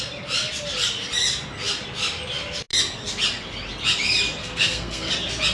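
A chorus of many aviary birds squawking and chattering without pause, with a brief break in the sound about halfway through.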